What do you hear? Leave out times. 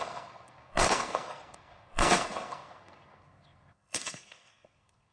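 A .45 ACP pistol firing 230-grain rounds.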